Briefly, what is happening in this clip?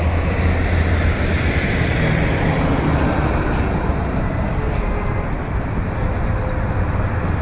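Steady road and engine rumble of a car heard from inside the cabin while driving.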